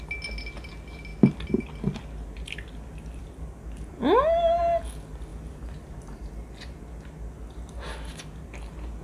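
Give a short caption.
Close-miked chewing and biting of grilled chicken skewer meat, with small wet mouth clicks throughout.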